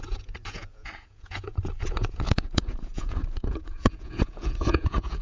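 Handling noise close to the microphone: a rapid string of knocks, clicks and scrapes over a low rumble, busiest in the second half and stopping suddenly near the end.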